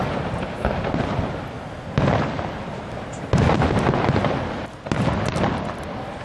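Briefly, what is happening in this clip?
Fireworks display.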